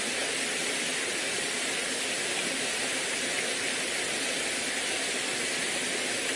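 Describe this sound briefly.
Mountain stream cascading over rocks in small falls: a steady rush of water with no change throughout.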